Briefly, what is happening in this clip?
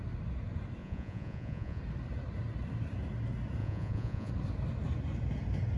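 Double-stack container well cars of a freight train rolling past.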